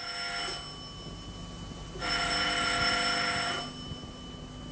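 Landline telephone bell ringing in rings about a second and a half long with pauses between them. A last, brief ring cuts off near the end as the handset is picked up.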